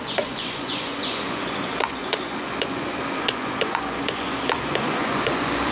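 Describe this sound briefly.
Push buttons on a Clone PI AVR metal detector's control box clicking as they are pressed to step through its menu.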